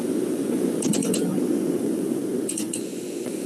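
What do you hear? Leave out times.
Computer keyboard typing heard over a steady low hum.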